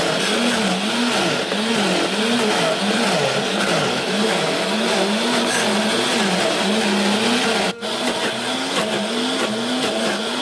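High-power blender motor grinding soaked chickpeas, onion, garlic and parsley into falafel paste. Its pitch rises and falls about once a second as the tamper pushes the mix down into the blades. After a brief break about eight seconds in, the motor climbs to a higher, steadier pitch near the end as the mix turns to paste.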